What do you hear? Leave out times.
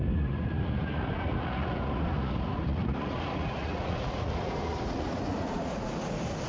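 Emirates Airbus A380 jet engines on final approach, passing close: a steady rush of engine noise with whining tones that fall in pitch as it goes by.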